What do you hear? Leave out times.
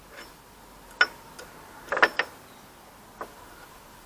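Sharp metallic clicks and clinks, about a dozen at irregular intervals, from a motorcycle side stand and its coil return springs being handled and worked at the frame bracket during fitting.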